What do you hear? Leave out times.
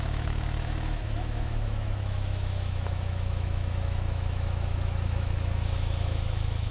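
Honda CB200X single-cylinder engine and exhaust while riding.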